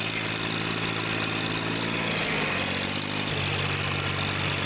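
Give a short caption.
Old Massey Ferguson tractor engine running steadily under load while pulling a tillage implement through a field.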